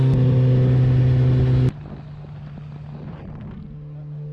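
Campagna T-Rex's BMW six-cylinder motorcycle engine running at a steady pitch while driving, heard from the open cockpit. About two seconds in, the sound drops sharply to a quieter, steady engine hum.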